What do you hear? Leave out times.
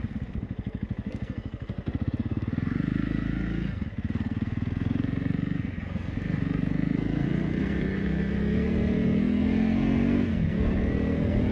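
Honda CRF 300 Rally's single-cylinder engine running on the move, with wind noise.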